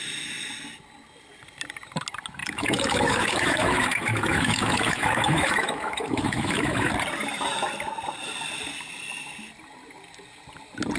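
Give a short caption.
Scuba diver breathing through a regulator underwater: a slow cycle of hissing inhales and loud rushes of exhaled bubbles, repeated several times.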